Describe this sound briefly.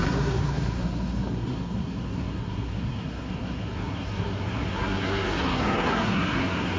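Road traffic.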